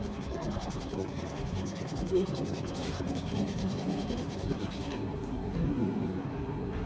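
Crayon rubbing on paper in quick back-and-forth coloring strokes, stopping about five seconds in.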